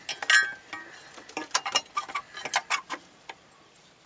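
Irregular metal clicks and knocks as a metal battery hold-down bracket is worked into place by hand over a new battery in a Smart Car. The sharpest knock comes about half a second in, then the clicks thin out near the end.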